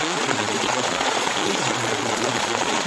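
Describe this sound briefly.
Recorded rain, a steady, even hiss that does not change.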